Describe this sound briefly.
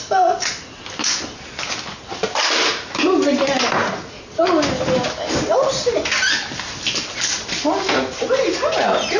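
Speech: a young child and an adult talking, with a few short sharp clicks and knocks between the words.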